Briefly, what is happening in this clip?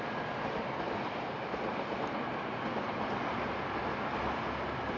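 Kyoto Tango Railway KTR8000 diesel railcar set passing.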